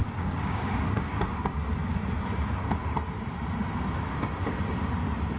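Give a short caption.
CAF Urbos 3 low-floor tram running past on street tracks.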